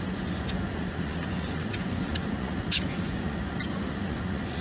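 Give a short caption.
Steady low hum of a car idling, heard from inside its cabin, with a few faint clicks and rustles as food is handled and eaten.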